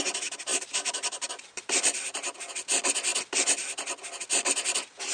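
Pencil scratching rapidly on paper in quick sketching strokes, with a few brief pauses; it cuts off suddenly at the end.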